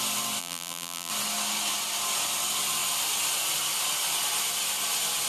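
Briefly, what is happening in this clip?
Large sawmill band saw cutting lengthwise through a mahogany log: a steady sawing noise, mostly high, over the hum of the machine.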